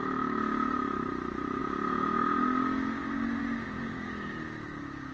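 Motorcycle engine running at low road speed in traffic, picking up a little and then easing off about three and a half seconds in.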